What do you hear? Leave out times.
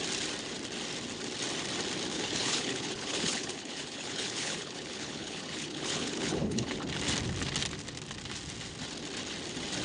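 Rain hitting the windshield and roof, heard from inside a car driving on wet road, with the windshield wipers sweeping and a steady rush of tyre and engine noise.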